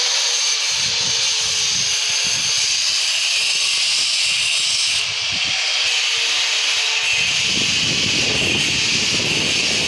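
Handheld angle grinder running against the floor, a steady hiss over a faint steady whine. In the last few seconds it gives way to a drill-driven paddle mixer churning a bucket of mix, a rougher, heavier sound.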